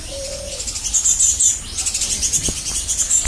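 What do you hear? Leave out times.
Birds chirping.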